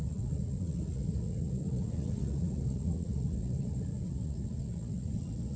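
A steady low rumble with a thin, steady high tone above it; no bird call stands out.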